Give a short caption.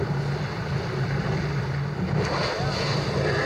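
Two 110 hp four-stroke outboard motors idling steadily, with wind on the microphone.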